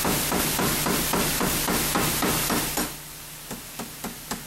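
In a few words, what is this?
power hammer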